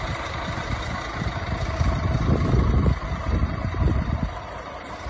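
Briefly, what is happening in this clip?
Wind buffeting the microphone in irregular gusts, over a steady background hum with a few held whining tones.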